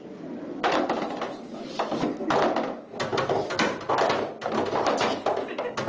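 Skee-ball balls rolling up a wooden lane and knocking into the scoring rings: a string of thuds and clunks.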